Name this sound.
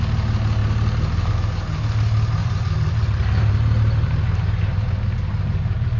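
pickup truck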